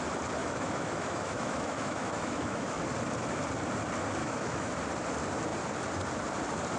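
Steady rush of river current flowing over rocks.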